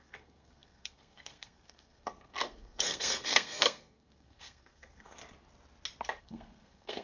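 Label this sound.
power driver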